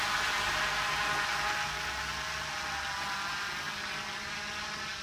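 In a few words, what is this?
drone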